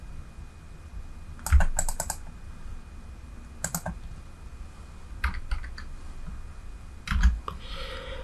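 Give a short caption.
Computer keyboard keys and mouse clicks, faint and sharp, coming in short scattered clusters as a price value is typed into a chart dialog box.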